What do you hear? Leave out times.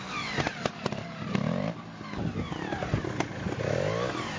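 Trials motorcycle engines blipping and revving in short bursts at low speed.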